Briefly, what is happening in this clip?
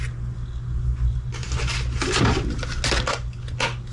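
Small handling sounds as AA batteries are fitted into a model engine's battery holder: soft rustling.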